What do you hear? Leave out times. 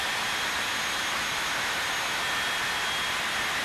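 Steady, loud engine-room noise from a container ship's running diesel machinery: the two-stroke main engine and auxiliary diesel generator sets. It is a dense, unbroken roar with a few faint, steady whining tones above it.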